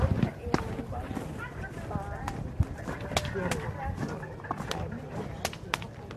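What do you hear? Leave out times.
Wood bonfire crackling, with irregular sharp snaps and pops, under indistinct chatter of people nearby.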